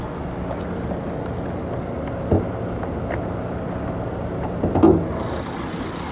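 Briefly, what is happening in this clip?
2020 Mazda CX-9's 2.5-litre turbocharged four-cylinder idling steadily.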